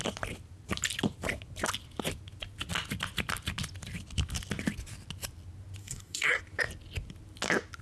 Sound effects > Other
Flarp, Goopy Toy Squishing
Flarp is a goopy toy that you press into and it makes fart-like squishing sounds. I promise i didn't use this for anything untoward Recorded using an external Rode video shotgun mic on a Zoom H1essential recorder
squish, blood, flarp, squishy, jelly, guts, gore, gross, goopy